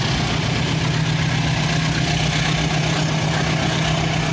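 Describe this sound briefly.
CC 206 diesel-electric locomotive passing at speed with a container freight train.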